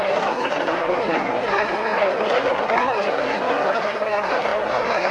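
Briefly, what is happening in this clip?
Narrow-gauge train's carriages and a long string of four-wheeled slate wagons rolling past, their wheels clicking and rattling over the rail joints.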